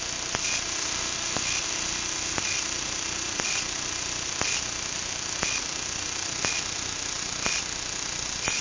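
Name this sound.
camera rig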